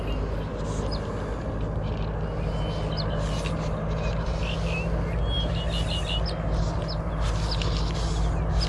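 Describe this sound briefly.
Birds calling.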